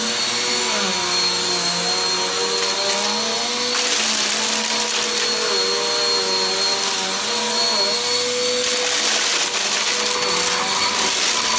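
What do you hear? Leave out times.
Upright bagless vacuum cleaner running on carpet, its motor hum dipping in pitch and recovering again and again as it is pushed and pulled over the pile. Crunchy debris and lint crackle loudly several times as they are sucked up.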